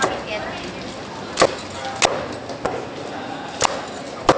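A cleaver chopping through crispy roast pork on a chopping block: sharp single chops, four loud and two lighter, spaced unevenly about half a second to a second apart.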